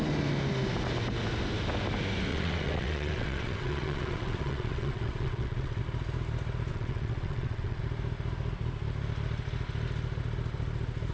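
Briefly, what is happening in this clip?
Kawasaki Ninja ZX-10R's inline-four engine on the move.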